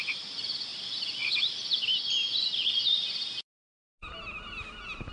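A flock of birds calling, with many short high chirping calls that stop abruptly about three seconds in. After a brief silence, a different run of lower, repeating wavering calls follows, with a few low knocks.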